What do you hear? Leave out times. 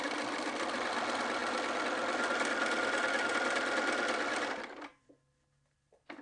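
Bernina computerized sewing machine with a walking foot, stitching straight quilting lines through fabric and batting.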